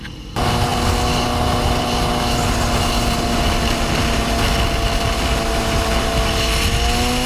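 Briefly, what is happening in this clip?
BMW S1000RR inline-four motorcycle engine at highway speed, heard under heavy wind noise on the microphone.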